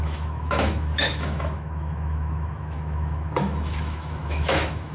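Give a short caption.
A wooden spoon knocking and scraping against a stainless steel pot.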